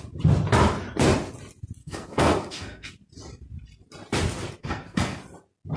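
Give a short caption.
Kicks and punches landing on a free-standing heavy punching bag: a long run of sharp thuds, often two or three in quick succession, with short pauses between.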